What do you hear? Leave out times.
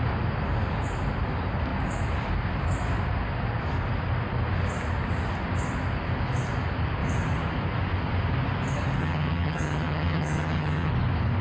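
Night ambience.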